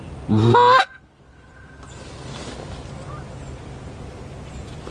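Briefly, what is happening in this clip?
Two loud goose honks, each breaking sharply from a low note up to a high one.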